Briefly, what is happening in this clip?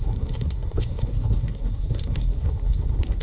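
A steady low rumbling noise with many small crackles scattered through it.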